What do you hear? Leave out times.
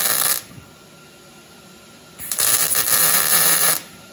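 Electric welder tack-welding sheet steel.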